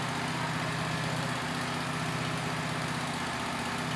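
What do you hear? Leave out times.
Wood-Mizer LT15 portable band sawmill's 19-horsepower engine idling steadily, the blade not cutting.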